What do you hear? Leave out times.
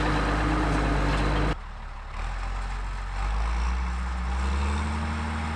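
Fiatagri 160-90 DT tractor's six-cylinder turbocharged 8.1-litre Fiat diesel engine.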